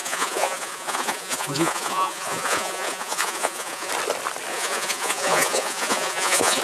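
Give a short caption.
Footsteps swishing and crackling through tall dry grass.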